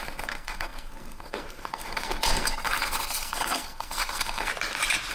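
Small white cardboard box being handled and its tuck-in end flap pried open: scraping and rustling of card against fingers and card, with many small clicks and one sharper crack about two seconds in.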